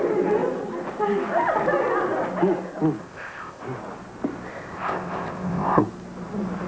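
Soft, wavering voices with giggling and laughter, over a steady low hum.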